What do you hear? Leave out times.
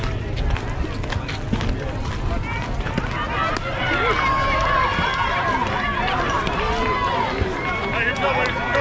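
Ballfield crowd ambience.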